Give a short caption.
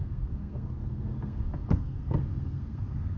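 Water lapping and plopping against a camera sitting at the waterline: a string of short, sharp plops at uneven intervals over a steady low rumble of moving water on the microphone.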